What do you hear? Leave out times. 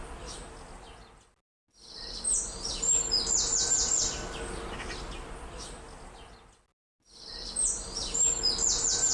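A short recorded birdsong phrase played on a loop: a few high chirps.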